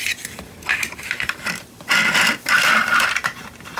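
Light clicks, taps and scrapes of a small plastic model truck being picked up and handled on a wooden table, in scattered clusters that stop about three and a half seconds in.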